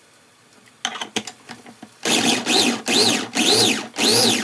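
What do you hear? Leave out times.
Small Cuisinart food processor chopping tomatoes, run in about six short pulses, its motor whine rising and falling with each pulse.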